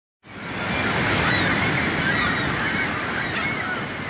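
Surf washing onto a shore, with birds calling faintly over it; the sound fades in about half a second in and then eases off slowly.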